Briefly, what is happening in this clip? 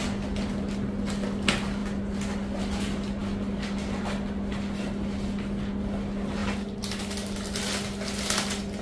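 Rustling and crinkling of a woven plastic IKEA shopping bag and bouquet wrapping paper being handled, with light knocks of pots set on a stone counter.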